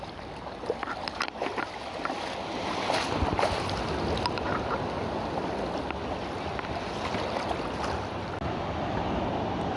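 Seawater sloshing and splashing right against a phone in a waterproof case held at the water's surface, with small waves lapping and scattered splash clicks throughout; a little louder about two and a half to three and a half seconds in.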